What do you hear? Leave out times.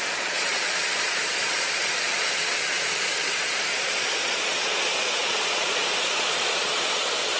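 Two electric ducted fans blowing into a 3D-printed two-cylinder air engine make a steady, jet-engine-like rushing hiss with no chuffing beat. Much of the air is squirting out of the leaky engine rather than driving it.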